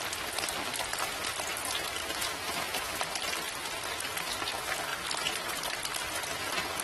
early morning, Rain sound, Many leaves on the ground
Zoom H2n MS+XY
14 September 2016, 05:59